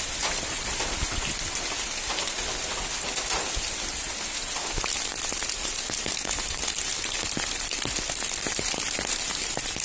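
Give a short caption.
Light rain pattering, with separate drops ticking sharply on nearby surfaces.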